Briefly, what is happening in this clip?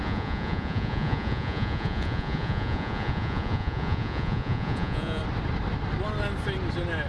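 Steady engine and road rumble inside a moving car's cabin.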